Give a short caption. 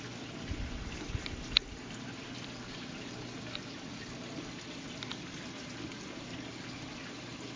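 Steady trickling and splashing of water from a reef aquarium's circulation, over a low steady hum.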